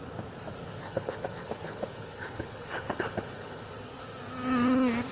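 Honey bees buzzing around an opened hive: short buzzes as bees fly past close by, then one loud, close buzz about four and a half seconds in.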